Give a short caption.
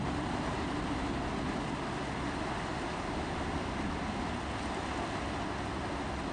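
Steady rush of turbulent water churning below a low dam.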